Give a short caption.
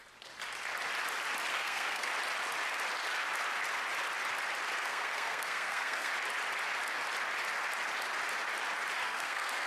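The last chord of the choir and piano fading away.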